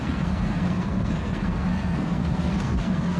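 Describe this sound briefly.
Union Pacific passenger cars rolling past on the rails: a steady rumble of steel wheels on track.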